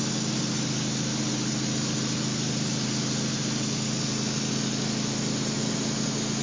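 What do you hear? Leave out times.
Sawmill engine running steadily under load as the mill cuts through a large white oak log squared into a beam.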